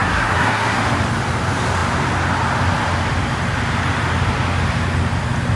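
A car driving along: steady low engine and road noise.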